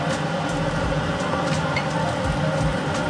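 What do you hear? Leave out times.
Steady background noise in a yakiniku grill restaurant: a constant hum and hiss with light crackling and small clicks scattered through it.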